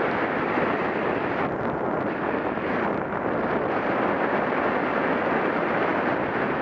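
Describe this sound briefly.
Steady rushing wind noise from the airflow of a paraglider in flight, buffeting the microphone of a Contour ROAM2 action camera.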